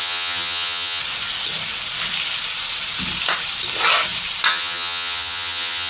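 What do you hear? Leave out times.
Shredded boiled chicken, garlic, onion and chicken livers sizzling steadily in hot oil in a wok, with a spatula scraping and clinking against the pan as the sauté is stirred.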